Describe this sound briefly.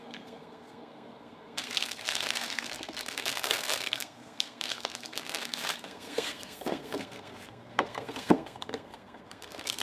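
Paper and plastic packaging crinkling and rustling in irregular bursts as scones are packed by hand into boxes.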